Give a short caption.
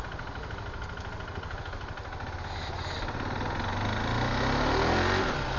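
KTM RC 390's single-cylinder engine running as the bike is ridden, with a dense low rumble throughout.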